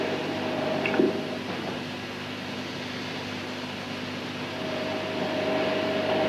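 Steady hiss and hum of an old recording, with a faint held tone that comes in briefly near the start and returns about four and a half seconds in.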